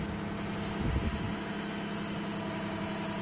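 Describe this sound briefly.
Freightliner M2 bucket truck's diesel engine running steadily at an even, unchanging pitch while it powers the hydraulics of the raised Altec aerial boom.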